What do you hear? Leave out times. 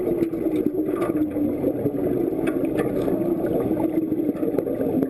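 Underwater wet welding arc: the stick electrode crackling and bubbling steadily.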